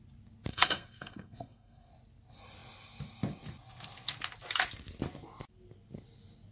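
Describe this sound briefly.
Hands pulling boiled meat off a cooked sheep's head: wet tearing and squishing, with scattered sharp clicks and cracks.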